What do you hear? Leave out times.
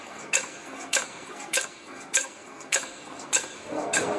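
SCSP600 DR bag-making machine running.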